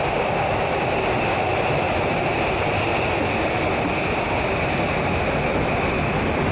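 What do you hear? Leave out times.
JR East E235 series electric train running past on the track, with a continuous rumble of wheels on rail. Thin, high wheel squeals come and go several times.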